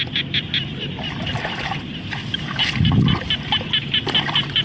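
Splashing and sloshing of shallow muddy rice-paddy water, with one louder splash about three seconds in. Behind it runs a fast, steady high-pitched pulsing of about six pulses a second.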